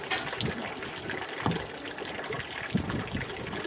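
Tap water running and splashing steadily into a stainless-steel fish-cleaning sink, with a few sharp knocks.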